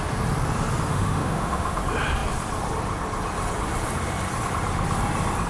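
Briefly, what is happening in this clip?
Steady motor-vehicle engine rumble with road traffic noise.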